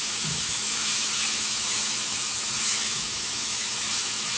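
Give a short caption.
Sliced beef sizzling steadily in hot coconut oil in a skillet as it is stirred and tossed with a spatula to brown.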